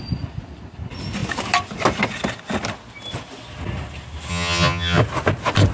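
Irregular clicks and knocks of a hand tool and metal parts being handled while the battery compartment hardware is fastened, with the loudest knock near the end.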